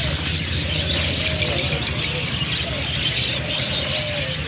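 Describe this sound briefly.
A crowded aviary of small cage birds chirping all at once, a dense, continuous high twittering, over a steady low hum.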